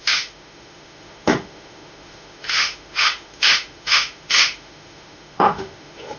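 Small glass spice jar shaken over a bowl to season it: five quick rattling shakes, about two a second, after a single sharp click, with two more knocks near the end.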